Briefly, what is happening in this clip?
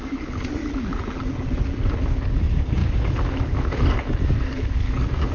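Mountain bike ridden down a dry dirt trail: wind buffeting the body-mounted camera's microphone, with the tyres rolling over dirt and the bike clattering and clicking over bumps.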